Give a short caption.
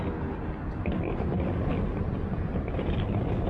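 Outdoor city street ambience: a steady hiss of distant traffic with a few light knocks.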